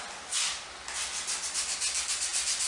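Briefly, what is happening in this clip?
Hand sanding with sandpaper: quick back-and-forth rubbing strokes on a small workpiece, stopping briefly several times.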